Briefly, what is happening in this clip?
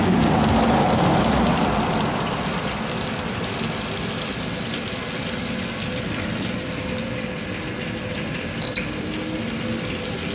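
Chicken frying in chili paste in a steel wok.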